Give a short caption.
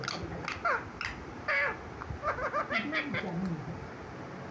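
Green parakeet chattering: a string of short, high calls and babble-like sounds of the kind talking parrots use to mimic speech and laughter.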